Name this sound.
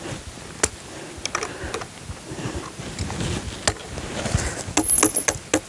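chain and wire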